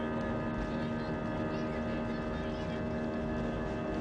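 Airbus A320's jet engines running at a steady low setting while the airliner taxis, heard inside the passenger cabin as an even hum over a broad rush of noise.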